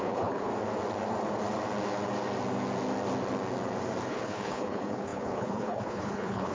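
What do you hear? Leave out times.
A pack of Rotax Micro Max two-stroke cadet kart engines racing, several engines at once with pitches rising and falling through the gears and corners.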